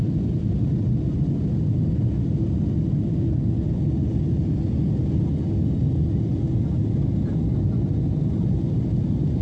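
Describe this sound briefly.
Steady low rumble inside the cabin of a Boeing 777-300 airliner in its climb after takeoff: engine and airflow noise, even in loudness throughout.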